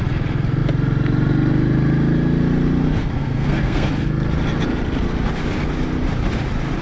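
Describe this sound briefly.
Royal Enfield Meteor 350's single-cylinder engine running steadily while the motorcycle is ridden.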